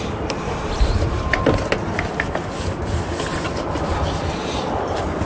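Light rubbing and small taps of a pencil and hand against a vinyl railing as cut lines are marked, with a sharper click about one and a half seconds in, over a steady low hiss.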